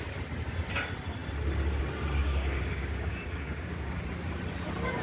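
Roadside street ambience: a steady low rumble of passing traffic that swells and eases, with a single sharp click about a second in.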